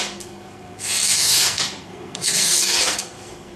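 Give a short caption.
Steel Will Gekko 1510 folding knife slicing through a sheet of paper, a paper-cutting test of its edge's sharpness.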